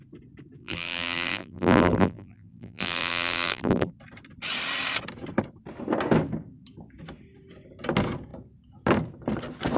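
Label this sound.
cordless drill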